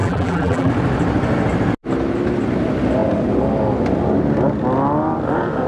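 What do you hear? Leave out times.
Motorcycle engines running.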